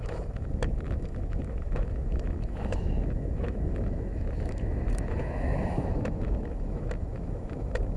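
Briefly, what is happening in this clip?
Wind rumbling over the microphone of a camera mounted on a bicycle climbing a road, with frequent small clicks and rattles from the moving bike.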